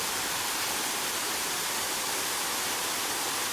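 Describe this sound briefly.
Waterfall pouring steadily down a rock face into a pool: an even, hissing rush of water, more bright than deep.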